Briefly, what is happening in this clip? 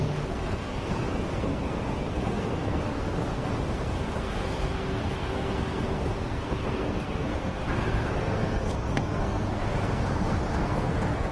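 Honda CBF600 inline-four motorcycle riding at road speed: steady wind rush over the rider with the engine running underneath.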